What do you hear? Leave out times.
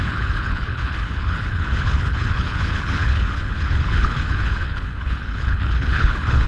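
Wind buffeting an action camera's microphone.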